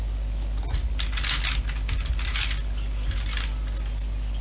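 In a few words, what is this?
keyboard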